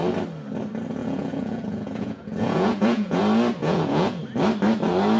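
Mazda 26B four-rotor twin-turbo rotary engine being revved in repeated throttle blips, each rising and falling in pitch. It holds a steadier, lower note at about a half to two and a half seconds in, then the blips come quicker.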